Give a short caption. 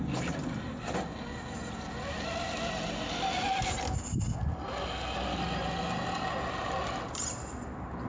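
Scale RC crawler truck's electric motor and gearbox whirring as it drives on asphalt, over a steady high whine.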